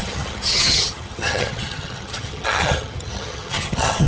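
A person breathing hard in a few short, hissing exhales while walking over avalanche debris, footsteps in the snow, with a dull thump near the end.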